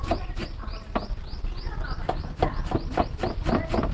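Knife chopping onions, sharp irregular strikes a few times a second, with a high chirp repeating about three times a second behind it.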